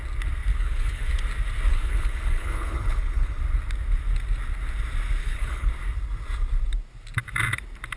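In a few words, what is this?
snowboard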